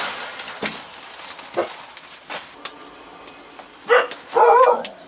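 Two short animal calls about four seconds in, a brief yelp then a longer wavering cry, over faint scattered crackling from a wood fire.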